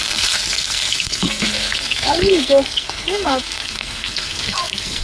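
Sliced red onions frying in hot vegetable oil in a metal cooking pot: a loud, steady sizzle that cuts off suddenly near the end.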